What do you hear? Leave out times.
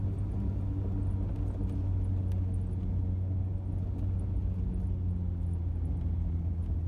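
Steady, deep drone of a vehicle's engine and tyres on the road, heard from inside the cabin while driving along.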